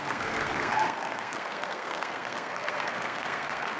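Audience applauding steadily with many hands clapping.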